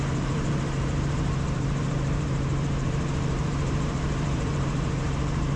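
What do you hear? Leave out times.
Helicopter in flight, heard from inside the cabin: steady engine and rotor noise with a constant low hum that holds level throughout.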